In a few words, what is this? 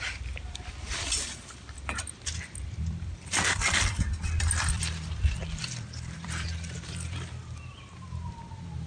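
rustling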